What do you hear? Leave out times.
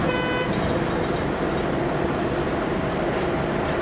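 Diesel engine of a tracked sideboom tractor running steadily under load as the machine crawls along, with scattered high metallic squeals.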